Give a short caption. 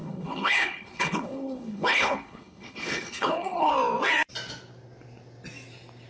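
Cats caterwauling.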